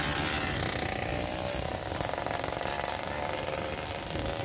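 Vintage racing motorcycle engine running, a steady engine note that wavers slightly in pitch.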